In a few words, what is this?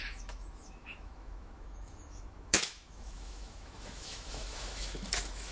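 air rifle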